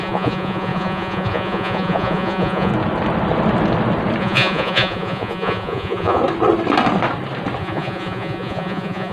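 Cassava in coconut milk simmering in an aluminium pot on a gas stove, a steady bubbling hiss. A few sharp metal clinks about four and a half seconds in, then a cluster of knocks and clinks around seven seconds as the aluminium lid is set on the pot.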